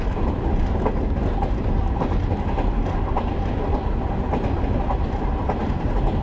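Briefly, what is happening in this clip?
KiHa 147 diesel railcar heard from inside the cabin while under way: a steady rumble of engine and wheels, with scattered clicks of the wheels over rail joints.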